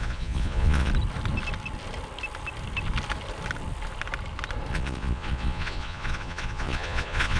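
Wind buffeting the microphone of a cyclist riding in strong wind, a fluctuating low rumble, with many small clicks and rattles from the bicycle on a dirt path.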